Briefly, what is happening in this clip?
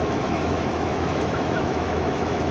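Steady, dense din of a large flock of three-week-old broiler chickens in a closed shed, with a few faint higher peeps, over a constant low hum.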